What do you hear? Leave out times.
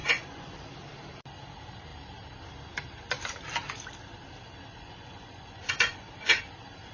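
A few light clinks and taps of a ceramic plate and its contents against an enamelled cast-iron pot as chopped vegetables and chicken pieces are slid off into the water.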